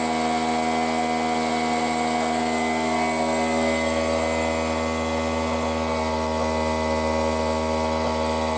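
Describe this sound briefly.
A Maneurop MT64 two-cylinder reciprocating air-conditioning compressor, its shell opened, running at high speed on a variable-frequency drive.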